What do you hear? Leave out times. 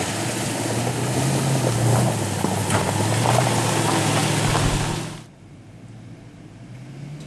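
2010 Range Rover wading through a water crossing: its engine pulling under load beneath a rising rush of splashing, surging water. The engine note climbs as the noise grows loudest.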